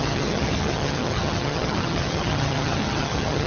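Rushing water: a steady, even hiss of fast-flowing water.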